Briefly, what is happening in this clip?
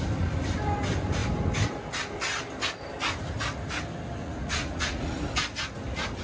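Amtrak passenger cars passing at speed.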